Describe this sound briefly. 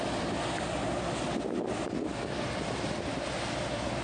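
Steady drone of a cargo ship's machinery: a constant low hum with a higher tone above it over a broad rushing noise. A few light knocks come through now and then.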